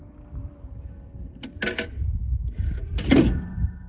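A 28 gauge CZ Teal over-and-under shotgun fires once, about three seconds in, at a thrown clay target. It is preceded by a few sharp mechanical clacks about two seconds in.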